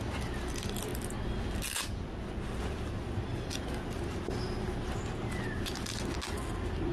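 Handling noise from denim riding jeans being turned over and held open: a few sharp clicks and taps, loudest about one and a half seconds in, with another near the middle and a small cluster about five and a half seconds in, over a steady low hum.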